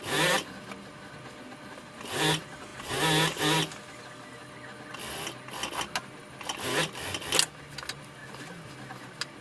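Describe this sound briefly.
Wool suiting fabric rustling and brushing under the hand as it is smoothed and shifted on the sewing-machine table, in short strokes that often come in twos and threes.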